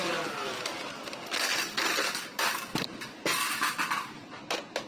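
The motorized flywheels of a Nerf Rival Zeus blaster spin down with a falling whine over about the first second. After that comes an irregular series of sharp clicks and light knocks: the blaster being handled, and balls or a bottle knocking about.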